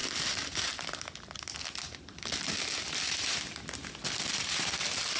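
Plastic packaging of a diamond painting kit being handled: small bags of resin drills and the canvas's plastic wrap crinkling, with a brief lull about one and a half seconds in.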